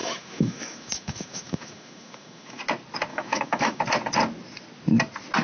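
Scattered clicks and knocks of plastic and metal computer parts being handled inside a desktop computer case. There is one sharp click a little over a second in, and a quick run of clicks in the second half.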